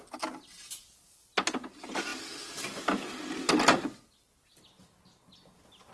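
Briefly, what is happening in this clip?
CD player's disc tray closing and loading a disc.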